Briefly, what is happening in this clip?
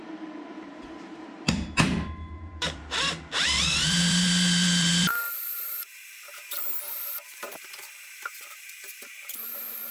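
Metalworking sounds: steel parts handled and fitted together with a few sharp knocks.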